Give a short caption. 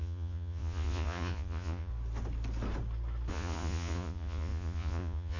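Kubota KX057 mini excavator's diesel engine running hard under load while its bucket and thumb grip and pull at an old minibus's roof, the bus body's metal crunching, creaking and tearing in repeated bursts.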